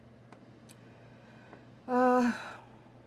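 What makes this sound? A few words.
voice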